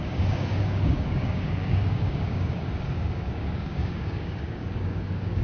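Engine and road noise heard inside the cab of a moving pickup truck: a steady low rumble.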